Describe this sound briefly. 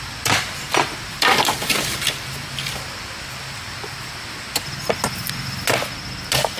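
Chopping strikes on wood, a few sharp blows at a time with short pauses between the groups.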